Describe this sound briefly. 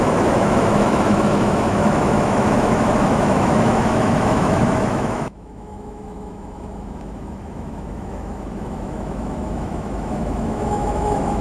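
Mexico City Metro train running alongside an underground platform, a loud steady rumble with a faint whine.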